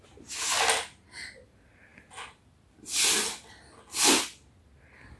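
A toddler blowing short, hard puffs of breath through a straw: three strong blows and a few smaller puffs between them.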